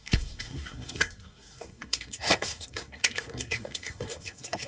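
Close-miked chewing of crunchy food: irregular crisp crunches with soft, wet mouth sounds in between.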